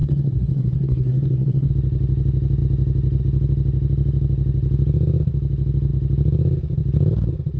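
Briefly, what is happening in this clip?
Yamaha XSR700's 689 cc parallel-twin engine running through an aftermarket exhaust.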